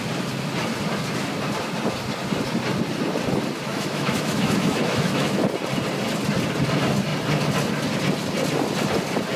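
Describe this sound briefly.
Tyre shredding and crushing line running, with belt conveyors carrying shredded rubber chips: a steady, dense mechanical rumble with continuous fine clattering.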